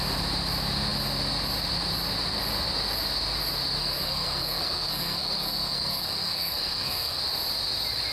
種瓜路, 埔里鎮桃米里, Taiwan - Early morning
Cicada sounds, Bird calls, Early morning
Zoom H2n MS+XY
Puli Township, Nantou County, Taiwan